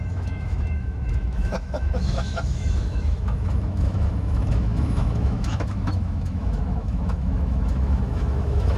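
Inside the cab of a 1964 VW Type 2 Ruthmann V80 cherry picker truck, its air-cooled flat-four engine runs under way with a steady low drone. There are scattered knocks and rattles from the body, and a few faint high tones in the first few seconds.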